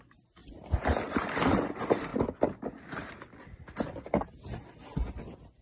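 Crumpled packing paper crinkling and rustling as it is pulled out of a foam-lined cardboard shipping box, with several knocks from handling the box. It dies down near the end.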